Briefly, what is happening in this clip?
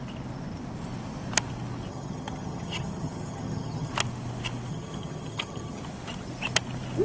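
Open-field ambience.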